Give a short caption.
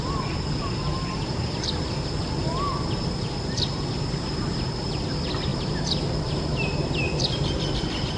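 Outdoor ambience.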